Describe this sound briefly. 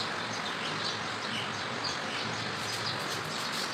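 Steady background hiss with faint, scattered high chirps of small birds.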